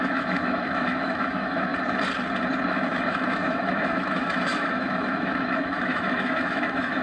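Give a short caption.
Steady rushing noise of a downhill kart running fast on asphalt: wind and rolling wheels, unchanging in level throughout.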